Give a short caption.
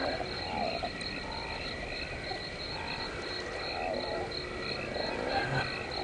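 A chorus of frogs croaking, many short calls overlapping throughout, over two steady high-pitched tones.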